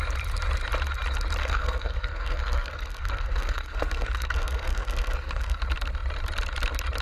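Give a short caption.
Dryland dog cart rolling fast over a rough dirt trail behind a running dog team: a loud, steady low rumble and buffeting from the cart-mounted microphone, with constant small rattles and clicks from the wheels and frame.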